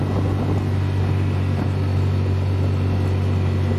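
Side-by-side UTV engine running steadily at cruising speed, a low even drone, with tyre and cab noise from driving on a gravel road.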